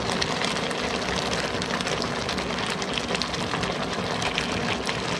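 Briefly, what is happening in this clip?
Tomato-and-vegetable sauce simmering and bubbling steadily in a pot as pieces of fried pollock are set into it with metal tongs.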